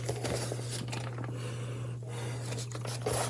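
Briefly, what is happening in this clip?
Handling of a plastic VHS clamshell case.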